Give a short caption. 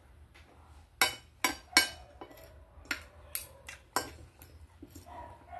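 Fork clinking and scraping on a plate as rice and lentils are scooped up, in many sharp clicks with some loud ones.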